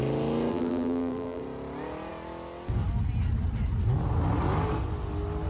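Mopar muscle car engine revving, its pitch rising and then easing off and fading. About two and a half seconds in, an abrupt change to another loud, low engine rumble with a brief rev.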